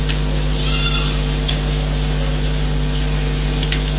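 Steady electrical mains hum with a few scattered computer keyboard key clicks as an address is typed, and a brief high squeak about a second in.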